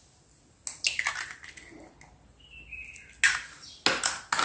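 A hen's egg being broken open over a steel mixing bowl: a click and a brief crunching of shell about a second in, then a few faint sharp clicks later.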